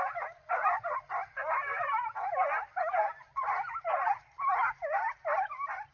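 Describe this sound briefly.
Hunting hounds baying on a hare's trail.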